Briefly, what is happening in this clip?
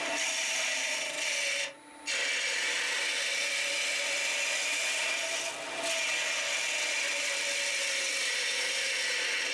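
Carbide hollowing cutter cutting the inside wall of a wooden hollow form spinning on a lathe.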